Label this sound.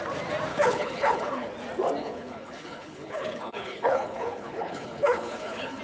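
dog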